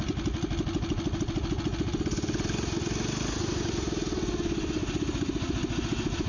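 Tillotson 212cc single-cylinder engine, governor removed and fitted with a header pipe, running steadily with an even beat of firing pulses. Its new Tillotson TCT carburetor has just been tuned with the AFR (air-fuel mixture) screw richened.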